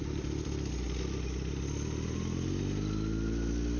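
Kawasaki Z900's inline-four engine pulling steadily under the rider, its revs climbing slowly.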